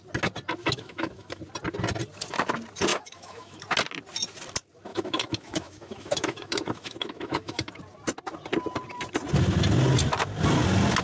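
A socket ratchet and metal tools clicking and clinking while the mounting bolts of a refrigerator compressor are undone. About nine and a half seconds in, a loud low rumble begins.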